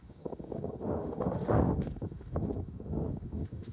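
Close crackling and rustling of soil and dry plant stalks being dug through and handled near the microphone. It swells in the middle and eases off again.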